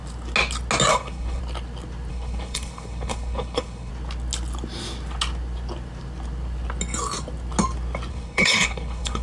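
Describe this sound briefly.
Metal spoon and fork clinking and scraping against a ceramic soup bowl and plate in scattered sharp strikes, with chewing between them and a steady low hum underneath.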